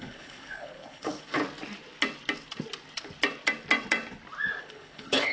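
A quick irregular run of sharp taps and knocks, a utensil and bowl knocking against a cooking pot as soaked rice is tipped onto cooked meat. A few short gliding animal calls sound between the knocks.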